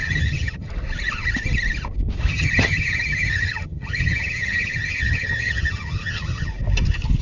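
Spinning reel being cranked to wind in the line, a whirring whine broken by a few brief pauses, stopping near the end. A low rumbling noise runs underneath.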